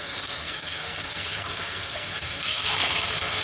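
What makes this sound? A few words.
water tap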